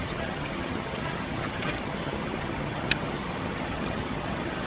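Eating fish with the fingers: a few sharp mouth clicks and smacks, the loudest moments, near the start, around two and three seconds in, and at the end. Behind them a small creature repeats a short, high chirp about once a second.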